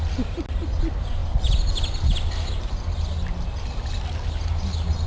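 Water sloshing and splashing as a big cat wades through a shallow muddy pool, under a steady low rumble of wind on the microphone. A brief low thump comes a little after two seconds in.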